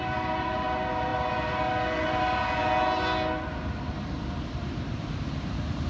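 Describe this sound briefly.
BNSF locomotive air horn, several tones sounding together as a chord, blowing two long blasts, a short one and a long one: the grade-crossing signal. Under it the low rumble of the approaching train grows steadily louder.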